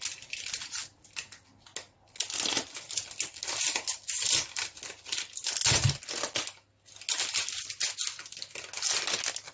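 Foil wrapper of a Pokémon Lost Origin booster pack crinkling and being torn open by hand, in a run of rustling tears. The loudest tear, with a dull bump, comes about five and a half seconds in.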